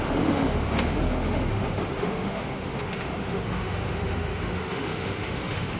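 Steady rumble of street traffic, with a couple of short sharp clicks about a second and three seconds in.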